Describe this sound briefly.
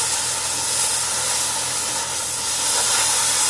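Oxy-fuel cutting torch cutting steel: a steady hissing rush from the flame and cutting jet.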